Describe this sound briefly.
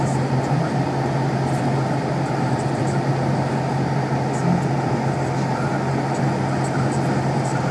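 Steady low engine drone with a noisy rumble that holds level throughout.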